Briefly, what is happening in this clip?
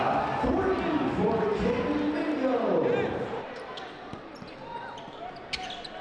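Live gym sound of a basketball game.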